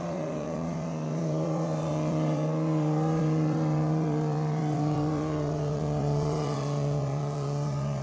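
Air Tractor firefighting plane's engine and propeller droning overhead: a loud, steady low hum that swells a little about one and a half seconds in.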